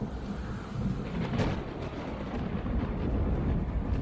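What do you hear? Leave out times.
Rolling thunder over steady rain: a loud, continuous low rumble with a few brief swells, from the film's soundtrack.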